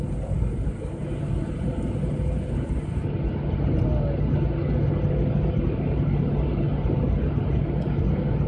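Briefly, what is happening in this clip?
Jet airliner engines running, heard from inside the passenger cabin as a steady low hum, with the plane rolling along the ground.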